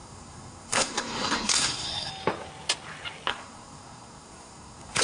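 Two shots from a .224 Valkyrie Savage MSR-15 gas-operated rifle, about four seconds apart, one about a second in and one near the end. Each shot is followed by a few metallic clinks and a short ringing tone.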